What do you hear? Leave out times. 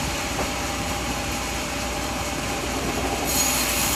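Band sawmill machinery running steadily with a constant engine hum.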